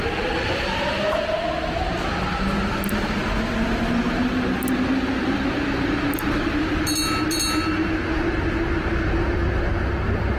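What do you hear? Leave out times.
Paris Métro Line 14 rubber-tyred train pulling out of the station.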